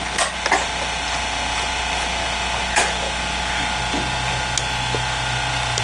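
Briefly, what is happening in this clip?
Irregular sharp taps, about eight of them, as a baby knocks a small toy block about, over a steady background hum and hiss.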